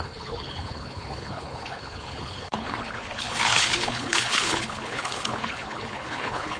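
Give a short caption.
Stream water trickling and splashing.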